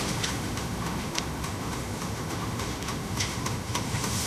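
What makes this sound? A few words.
cat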